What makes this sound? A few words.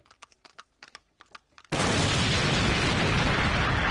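horse hooves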